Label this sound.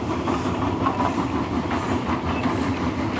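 train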